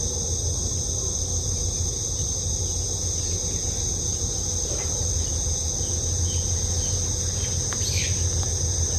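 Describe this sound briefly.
A steady, high-pitched chorus of crickets trilling without a break, with a few short high chirps scattered through it.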